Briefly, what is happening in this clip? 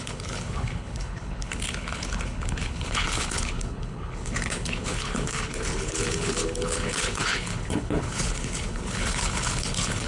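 A grey plastic shipping mailer being torn open and crinkled by hand: irregular crackling and rustling, with a few sharper rips.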